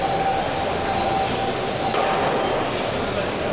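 Small electric 1/12-scale GT12 radio-controlled pan cars racing on a carpet track: a steady hiss of motors and tyres with a steady high tone beneath, and one sharp knock about two seconds in.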